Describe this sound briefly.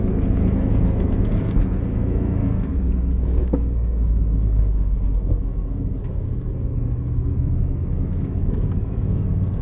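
Off-road vehicle's engine running steadily while driving slowly along a snowy dirt track.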